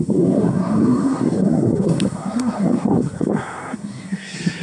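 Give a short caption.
Herd of beef cattle mooing and bawling, several animals calling over one another in long, bending calls.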